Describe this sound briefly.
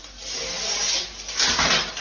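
Handling noise from a wooden kitchen end panel being picked up and moved about: a few sharp knocks.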